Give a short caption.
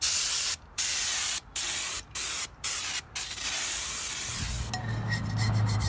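Quick repeated rasping strokes of a scraper on the flange of a steel differential cover, scraping off old RTV gasket sealant.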